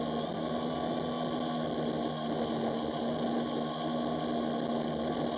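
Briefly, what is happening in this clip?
A drone's electric motors and propellers whirring steadily, picked up close by the camera on board: a constant whine with several held tones that stays the same throughout.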